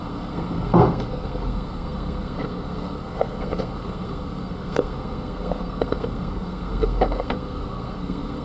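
Knocks and taps of a tablet being handled and set down on a wooden desk: a dull knock about half a second in, a sharper click about four and a half seconds in, and a few light ticks between.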